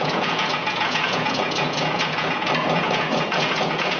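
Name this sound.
power screwdriver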